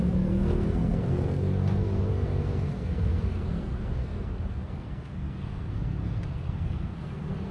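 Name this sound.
vehicle engine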